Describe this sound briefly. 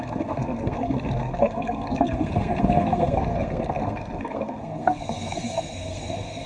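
Scuba diver breathing through a regulator underwater: several long bubbling exhalations, with short hissing inhalations between them.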